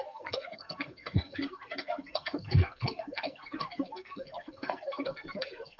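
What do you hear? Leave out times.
Lathe turning a metal bar under automatic carriage feed, the lead screw driving the carriage through the engaged half nut: faint, rapid, irregular crackling clicks of the cut.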